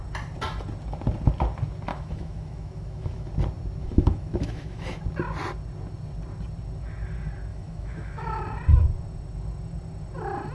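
Cat vocalizing: three separate drawn-out meow-like calls in the second half, the middle one the loudest and with a thump. Before them comes a scatter of light knocks and thumps.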